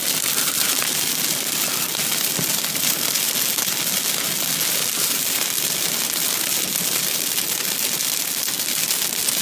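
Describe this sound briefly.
Christmas tree burning.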